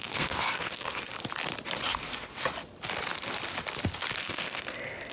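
Paper sheets and a clear plastic stamp sleeve rustling and crinkling as they are handled, in many short irregular crackles.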